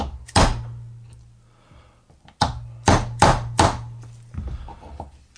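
Hammer striking a 3/32 pin punch to drive the extractor roll pin down out of a Stoeger M3000 shotgun bolt held in a bench block. One sharp tap comes, then a quick run of four taps about a third of a second apart a couple of seconds later, then a few lighter taps.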